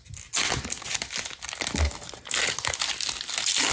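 Foil wrapper of a Panini Chronicles Draft Picks trading card pack being torn open by hand: a sharp rip about half a second in, then crinkling and crackling of the foil as it is pulled apart.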